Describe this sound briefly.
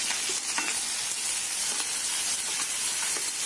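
Chopped onions frying in a hot metal kadai with a steady sizzle, and a spatula now and then scraping and stirring them against the pan.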